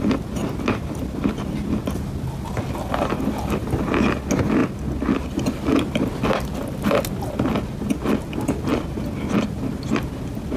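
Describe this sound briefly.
Close-miked biting and chewing of a chunk of Ural Black clay, a dry, layered grey-black clay: a dense run of sharp crunches and crackles as flakes break between the teeth.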